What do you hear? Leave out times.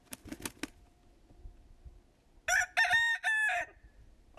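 Pavlovskaya roosters crowing.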